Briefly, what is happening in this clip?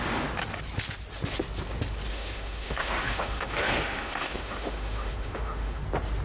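Footsteps crunching and scuffing on dry, loose tilled soil.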